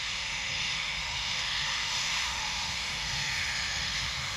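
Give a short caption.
Distant Eurofighter Typhoon taxiing.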